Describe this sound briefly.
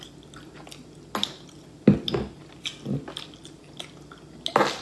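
A person chewing and biting fried chicken close to the microphone: scattered crunches and wet mouth clicks.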